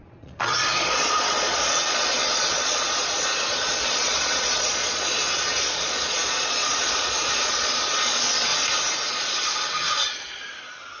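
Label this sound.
circular saw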